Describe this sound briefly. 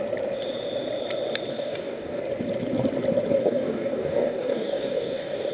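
Underwater sound picked up by a camera on a coral reef: a steady hum over rushing water noise that swells and fades.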